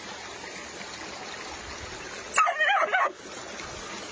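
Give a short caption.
A dog being freed from a steel leg-hold trap yelps and barks in a few short spells, over the steady rush of a mountain stream.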